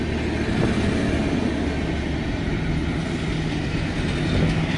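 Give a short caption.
Passenger coaches of an express train rolling slowly past uphill, wheels clicking over rail joints with a high wheel squeal.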